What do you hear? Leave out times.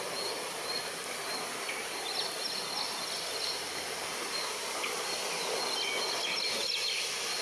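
Small birds chirping in three short bursts of quick high notes.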